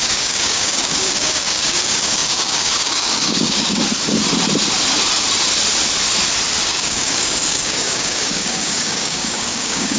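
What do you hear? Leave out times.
Water spraying from a garden hose in a steady hissing jet, splashing onto a soapy car body.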